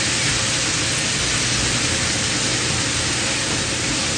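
Mint paste and potato slices frying in hot oil in a pan, sizzling with a steady hiss on medium flame while the raw paste is cooked down.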